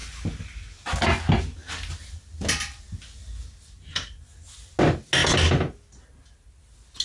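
Metal engine parts knocking and clattering as they are handled and rummaged through in a plastic tote bin: a scatter of separate clunks, the loudest clatter a little after four and a half seconds in.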